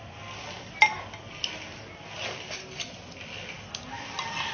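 Metal spoon clinking and scraping against a ceramic soup bowl, with a handful of separate clinks, the sharpest about a second in.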